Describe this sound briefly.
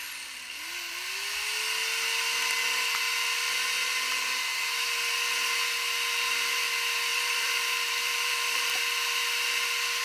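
Small carving chainsaw running at high, steady revs while it cuts feather grooves into wood.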